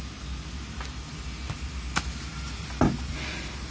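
Tarot cards being handled: a few faint clicks of the cards and one sharp tap about three seconds in, over a low steady hum.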